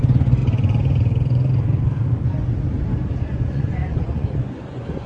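A motorcycle engine running with a steady low note that fades out near the end.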